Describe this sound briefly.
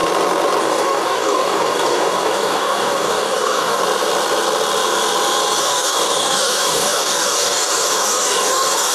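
Abrasive cut-off (chop) saw grinding through steel.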